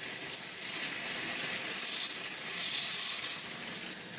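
Breaded green tomato slices shallow-frying in hot oil in a pan: a steady sizzle that swells louder for about a second and a half in the middle, then eases.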